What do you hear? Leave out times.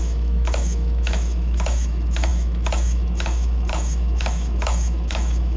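KST X08 v5.0 micro servo running at 6 volts, sweeping its arm back and forth.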